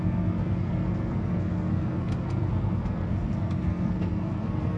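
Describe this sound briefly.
A tractor's engine running steadily, heard from inside its cab as a constant drone.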